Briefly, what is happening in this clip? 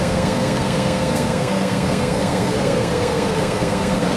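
Inside a 2018 Gillig CNG bus with a Cummins Westport L9N engine and an Allison B400R automatic transmission, driving: steady engine and road noise, with whining tones that glide up and down as it runs.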